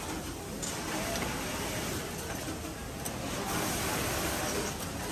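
Steady machinery din of a garment factory floor, with faint voices in the background.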